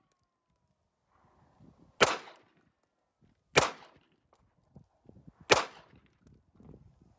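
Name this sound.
pistol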